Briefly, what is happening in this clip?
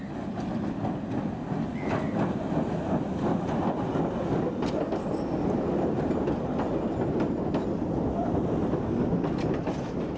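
An ex-London Underground 1938 Tube Stock electric train (Island Line Class 483) running on the rails with steady wheel-and-track rumble and clickety-clack.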